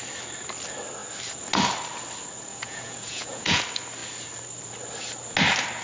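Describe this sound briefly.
Ax chopping into the front notch of a standing tree, clearing the felling notch.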